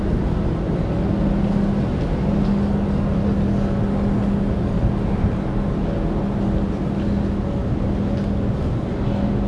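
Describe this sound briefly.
A vehicle engine running steadily nearby, a low hum with a constant pitch over a rumble.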